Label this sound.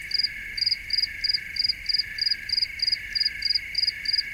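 insects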